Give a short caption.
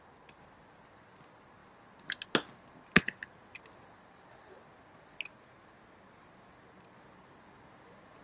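Scattered computer mouse clicks over near silence.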